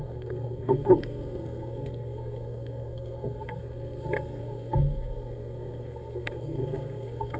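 Fishing boat's engine running with a steady low hum. A couple of sharp knocks come about a second in, and a heavier thump at about five seconds.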